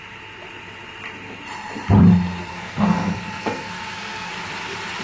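Slotted metal spatula knocking against a frying pan three times, about two, three and nearly four seconds in, the first knock the loudest and deepest. Faint sizzling runs underneath as chopped tomatoes and green chillies fry with minced meat.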